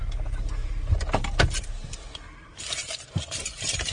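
A car's idling engine hums low and fades out about one and a half seconds in, with a few sharp clicks. Then a bunch of car keys jangles for about a second and a half near the end.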